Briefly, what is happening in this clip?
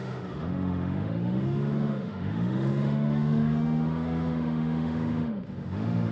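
Demolition derby cars' engines revving hard, their pitch dropping and climbing again several times as the drivers back off and accelerate.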